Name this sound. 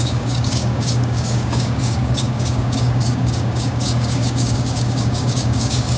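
brush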